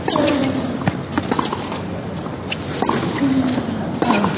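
Tennis rally: four sharp racket-on-ball strikes, roughly one every one and a half seconds. A short falling grunt follows some of the hits.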